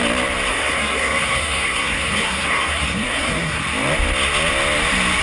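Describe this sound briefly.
Kawasaki KX250F's single-cylinder four-stroke engine revving up and down as the bike is ridden hard around a motocross track, heard from a helmet-mounted camera.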